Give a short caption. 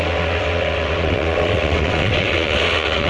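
M62 'Sergei' diesel locomotive's Kolomna 14D40 two-stroke V12 engine running under load as it slowly hauls a loaded freight train.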